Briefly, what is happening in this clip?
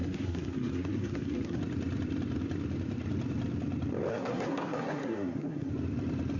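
Several custom V-twin chopper and cruiser motorcycles idling and rolling off at low speed with a steady deep rumble.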